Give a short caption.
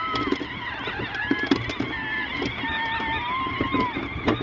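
A small four-wheeler running as it tows a wagon through shallow puddles, with a wavering high whine that holds and shifts pitch over a steady low hum. Scattered knocks and splashes come from the wheels rolling through water and mud.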